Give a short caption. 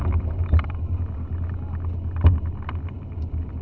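Off-road car's engine heard from inside the roll-caged cabin, revving hard under load with many knocks and rattles.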